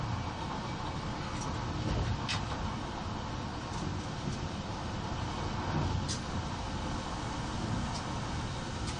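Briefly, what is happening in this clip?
Stadler GTW 2/6 railcar running along the line, heard from the driver's cab.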